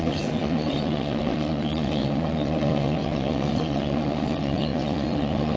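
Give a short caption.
WDM3A 3100 hp diesel-electric locomotive passing with LHB coaches: a steady low engine drone over the continuous rumble of wheels on the rails.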